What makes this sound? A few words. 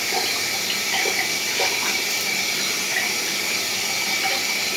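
water tap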